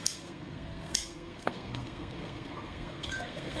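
Kitchen scissors snipping through cooked octopus tentacles: a few sharp metallic clicks, the two clearest about a quarter second and a second in, with fainter snips later.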